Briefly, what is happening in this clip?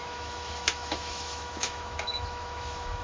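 African elephants wading and bathing in a shallow river.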